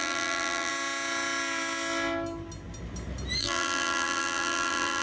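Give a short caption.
Diesel freight locomotive horn sounding for a grade crossing.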